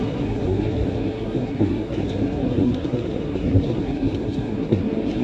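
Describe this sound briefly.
Road traffic and a tram on a city street: a steady low rumble of passing vehicles.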